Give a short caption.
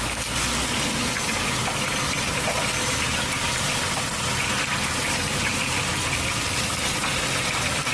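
Steady roadside noise: engines running, under a continuous sizzling hiss of hot oil deep-frying food.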